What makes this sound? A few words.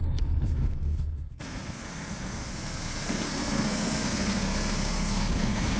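truck engine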